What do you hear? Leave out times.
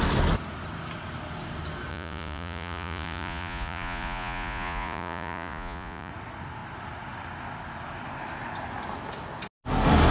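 Roadside traffic noise: a steady low rumble of passing vehicles, quieter for a stretch early on and loud again after an abrupt cut, with a few short sharp knocks in the later part.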